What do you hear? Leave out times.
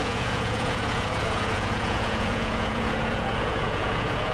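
A motor vehicle's engine running close by over steady street noise.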